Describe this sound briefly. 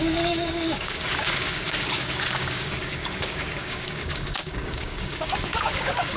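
Small fishing boat on open sea: a steady low rumble with wind and water noise.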